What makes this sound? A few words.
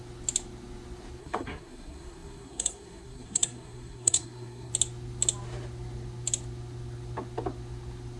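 clicks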